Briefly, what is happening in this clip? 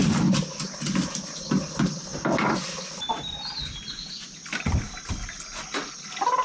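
A steady hiss.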